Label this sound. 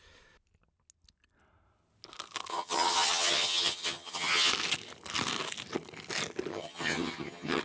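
eating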